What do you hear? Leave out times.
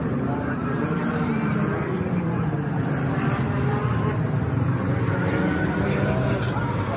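A field of four- and six-cylinder enduro race cars running laps together, their engines rising and falling in pitch as they pass, over a steady crowd murmur.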